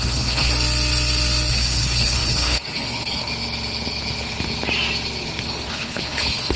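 Small DC motor running steadily at about 6 volts, a constant electric hum with a higher whine, which cuts off abruptly about two and a half seconds in. After that comes quieter room tone with a couple of faint clicks.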